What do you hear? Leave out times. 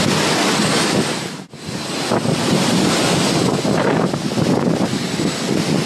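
Typhoon-force wind gusting hard and buffeting the microphone, with wind-driven rain.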